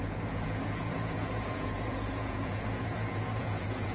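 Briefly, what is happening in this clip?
Narrowboat's diesel engine running steadily under way, a constant low throb, heard inside a brick canal tunnel.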